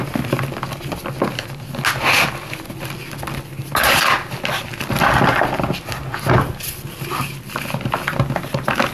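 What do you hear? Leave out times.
Hands squeezing and crumbling crispy chunks of damp gym chalk and cornstarch: an irregular run of small crackling crunches and powdery crumbling. Now and then a chunk gives way with a louder crunch.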